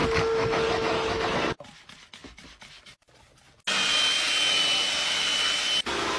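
A vacuum running with a steady hum, its crevice tool sucking debris off car carpet, until it cuts off nearly two seconds in. After a quiet stretch with light clicks, a cordless drill spins a scrub brush on a fabric car seat with a steady high whine, and about six seconds in an upholstery extractor takes over with its steady suction.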